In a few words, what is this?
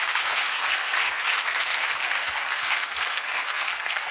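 applause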